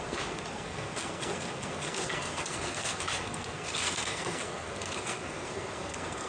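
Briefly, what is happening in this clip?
Copper winding wire being wound by hand onto coil formers on a hand-cranked coil winding machine: irregular soft rustling of the wire with scattered light clicks.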